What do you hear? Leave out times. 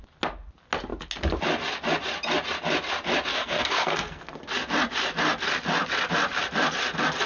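A hatchet chopping wood on a stump chopping block: a quick series of sharp strikes.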